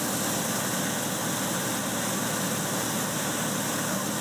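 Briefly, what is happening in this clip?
A light airplane's engine and propeller drone steadily inside the cockpit during an instrument approach.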